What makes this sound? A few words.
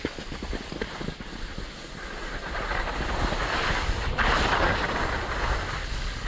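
skis on snow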